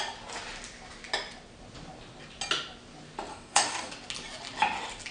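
A metal knife and spatula clinking and scraping against a metal mini muffin tin as baked phyllo pastry purses are pried out, about six faint separate clinks.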